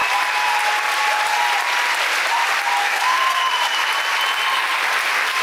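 Audience applauding steadily and loudly, with a few high held calls rising over the clapping.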